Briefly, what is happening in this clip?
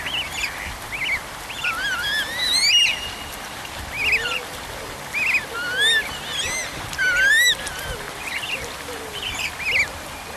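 Black swan cygnets peeping.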